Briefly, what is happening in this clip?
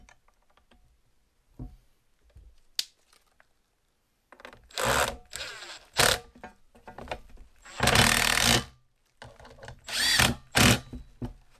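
Cordless power driver spinning in several short bursts.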